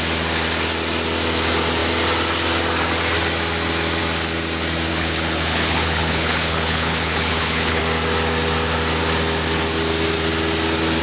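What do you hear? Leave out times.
Cessna 172 floatplane's piston engine and propeller droning steadily in cruise, heard inside the cabin.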